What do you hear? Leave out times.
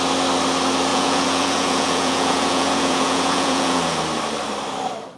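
The Mowrator S1 electric robotic mower's cutting blade engaged and spinning: a steady motor hum over a rush of air.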